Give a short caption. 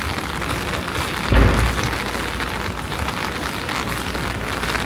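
Steady rain falling, with scattered fine drips. Late on, a single loud low thump stands out.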